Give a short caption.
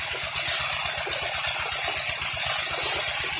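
Tubewell water gushing from the outlet pipe and splashing onto a cot and the man lying on it. Underneath runs the pump's engine, a steady fast beat.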